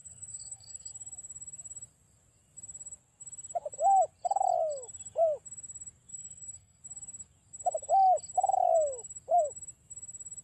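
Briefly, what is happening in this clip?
Spotted dove cooing: repeated phrases of two or three notes, each note falling in pitch.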